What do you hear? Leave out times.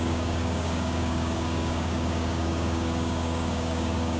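Small single-engine piston airplane's engine and propeller droning steadily, heard inside the cabin.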